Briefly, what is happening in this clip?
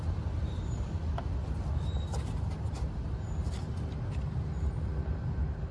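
Plastic cap being fitted onto a coolant overflow tank: faint handling clicks.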